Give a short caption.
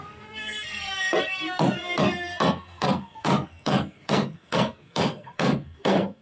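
Hammer blows in a woodworking shop.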